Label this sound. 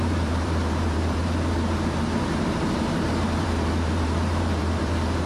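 propeller aircraft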